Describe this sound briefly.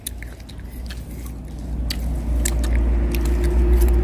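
Close-up biting and chewing of fruit pieces, with scattered crisp clicks and wet mouth sounds.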